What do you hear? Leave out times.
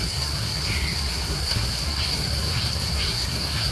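Forest ambience: a steady high insect drone over a low rumble.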